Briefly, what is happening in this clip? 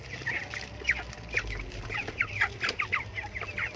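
A flock of young white broiler chickens peeping and clucking continuously as they crowd around a feeder.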